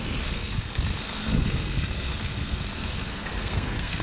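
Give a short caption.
Specialized Turbo Levo SL e-mountain bike being ridden on a dirt trail: a steady rumble from the tyres and air, with scattered knocks and rattles from the bike over bumps.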